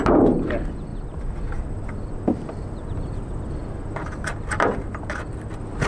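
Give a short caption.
Putty knife scraping and prying along the sealant around an RV roof skylight's frame, cutting the seal to free the old skylight.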